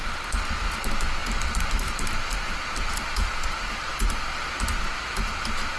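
Typing on a computer keyboard: a run of irregular key clicks as a short command is typed out.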